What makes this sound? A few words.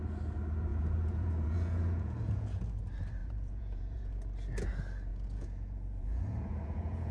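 car engine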